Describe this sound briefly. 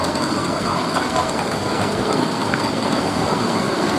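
Outdoor bird ambience: a few faint bird calls over a steady background hiss, with a constant high-pitched whine throughout.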